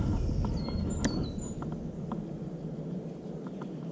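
A few short, high bird chirps about a second in, with a sharp click among them and a few faint ticks, over a low rumble that fades out about three seconds in.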